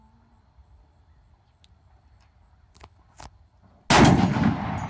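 A .50 BMG rifle fires a single very loud shot about four seconds in. The blast is followed by a long echo dying away, with a few faint clicks just before the shot.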